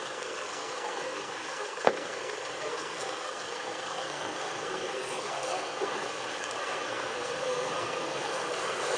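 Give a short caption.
Steady outdoor background of distant vehicles and faint voices, with a couple of brief sharp clicks.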